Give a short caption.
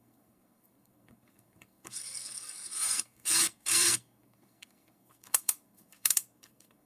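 Hand screwdriver driving small screws into the standoffs of a golf-cart motor controller's circuit-board stack: short metal scrapes and clicks of the tool and screws.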